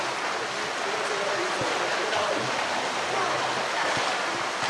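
Steady rush and splash of water in a polar bear's pool as the bear moves through it, with a few faint knocks.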